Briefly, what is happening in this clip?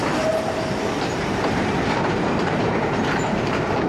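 Container flatcars of a long freight train rolling past at low speed, wheels clicking over the rail joints with a steady rumble and some faint wheel squeal.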